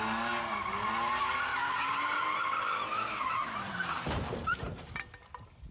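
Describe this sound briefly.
BMW E30 convertible doing donuts: the engine revs up and down while the tyres squeal.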